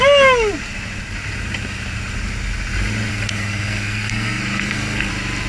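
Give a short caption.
Can-Am Outlander ATV engine running at low trail speed, its pitch rising and falling a little with the throttle.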